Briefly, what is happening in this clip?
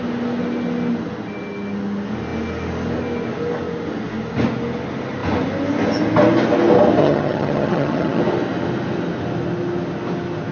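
Excavator's diesel engine working, its pitch rising and falling with the load.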